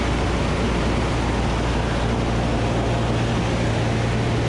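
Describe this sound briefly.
Cabin noise inside a PBY-5A Canso flying boat in cruise.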